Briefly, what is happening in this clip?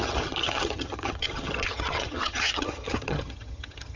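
A clear plastic blister pack on a diecast car's card being torn open by hand, crinkling and crackling in irregular bursts.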